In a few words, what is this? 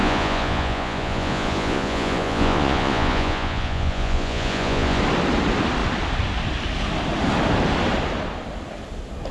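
waves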